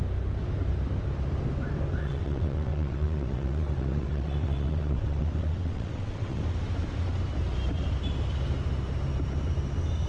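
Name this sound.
traffic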